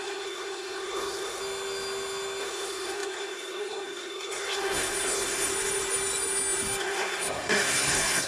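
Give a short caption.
Power saws cutting Douglas fir framing lumber into blocks.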